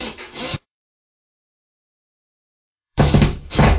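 Ryobi ONE+ cordless drill driving screws through a plastic bracket into wall plugs. It runs briefly near the start, falls dead silent for about two seconds, then gives two short loud bursts near the end.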